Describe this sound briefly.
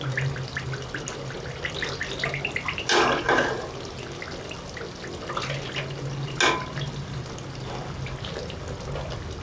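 A metal ladle clinks against a metal cooking pot a few times as ghee is scooped out of it into a bowl.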